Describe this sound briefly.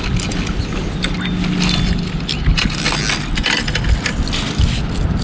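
Paddle strokes and water splashing and knocking against a plastic Lifetime Yukon Angler sit-on-top kayak, irregular.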